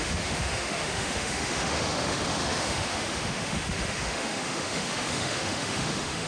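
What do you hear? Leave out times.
Sea surf breaking and washing up onto the beach, a steady rush of water.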